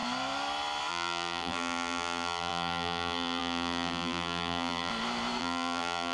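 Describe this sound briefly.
Formula Student race car's engine heard onboard while lapping, its pitch dropping as it slows for corners and rising again as it accelerates out, several times over.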